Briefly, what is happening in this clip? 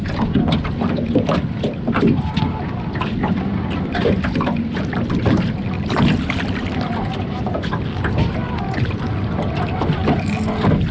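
Irregular knocks and clicks of gear and fish being handled aboard a small fishing boat, over a steady low hum.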